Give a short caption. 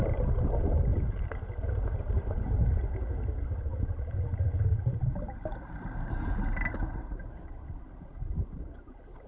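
Underwater sound picked up by a camera below the surface of the sea: a steady low rumble of moving water.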